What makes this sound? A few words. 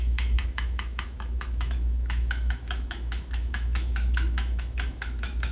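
whisk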